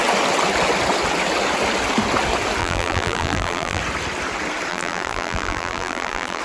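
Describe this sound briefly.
Shallow river rushing and rippling over rocks in a small riffle.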